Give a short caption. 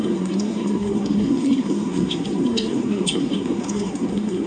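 Aquarium water dripping and trickling over a steady low hum.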